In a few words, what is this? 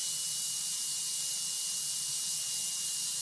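airplane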